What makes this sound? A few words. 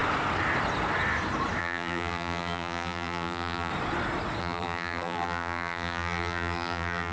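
birds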